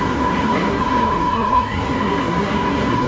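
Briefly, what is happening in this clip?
Airbus A321neo's turbofan engines on the landing roll.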